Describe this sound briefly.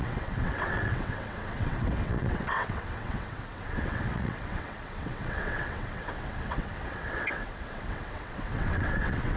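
Gusty wind rumbling on the microphone.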